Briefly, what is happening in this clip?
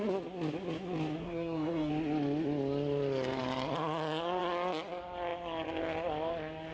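World Rally Cars' turbocharged engines revving hard through hairpins, one car after another, the pitch climbing and dropping with each gear change and lift.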